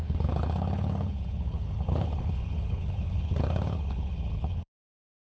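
Harley-Davidson Forty-Eight Sportster's air-cooled 1200 cc V-twin running at low speed in slow traffic, a loud steady low rumble with a few brief swells. The sound cuts off suddenly a little after four and a half seconds in.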